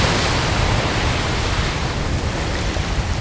龍門沙灘, Huxi Township - At the beach
At the beach, sound of the Waves
Zoom H2n MS+XY